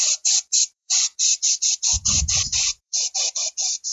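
Airbrush spraying black primer onto a miniature in short hissing bursts, about four or five a second, with a low bump about halfway through.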